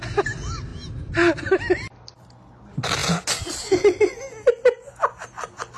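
Cats wrestling, one crying out in a string of short yowls that rise and fall in pitch. After a sudden cut about two seconds in, a person laughs in a quick run of short ha-ha sounds.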